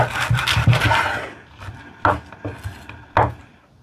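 Kitchen knife slicing green onion stalks on a wooden cutting board. There is a quick run of cuts with the blade knocking on the board in the first second and a half, then two single sharp knocks about a second apart.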